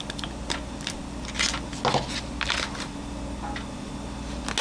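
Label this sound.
plastic packaging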